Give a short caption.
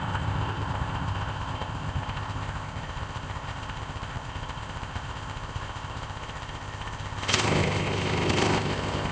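Kohler gas engine of a Woodland Mills HM126 bandsaw sawmill running steadily.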